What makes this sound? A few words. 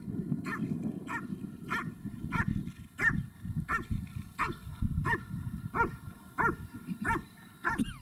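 dog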